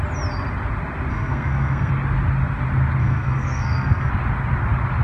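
Distant diesel freight locomotive approaching, heard as a low steady rumble under a rushing background noise. Two short bird chirps falling in pitch sound, one about half a second in and one about three and a half seconds in.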